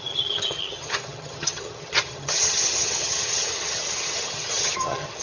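Garden hose spraying water in a steady hiss, with a few light knocks before the spray grows louder about halfway through and then stops near the end.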